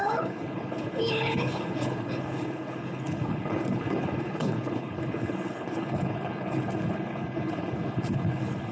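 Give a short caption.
A cardboard toy box handled and opened, with scattered knocks and clicks over a steady background hum.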